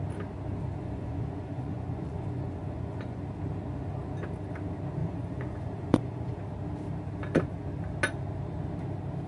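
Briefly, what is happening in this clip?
A steady low hum of room noise, broken by about six short, sharp clinks and clicks of kitchen utensils and dishes handled around a plastic mixing bowl.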